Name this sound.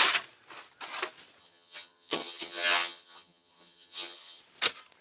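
ice scraper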